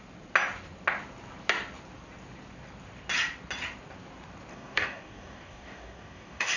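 Metal skimmer scraping and knocking against the wall of a large metal kazan as plov rice is stirred and turned, in sharp strokes about every second, unevenly spaced.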